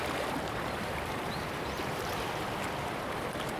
Tide, sound of the waves
Zoom H2n MS +XY